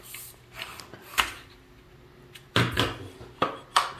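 The two tube sections of a trimmer caddy being handled and slid together, with a few light knocks and faint scraping.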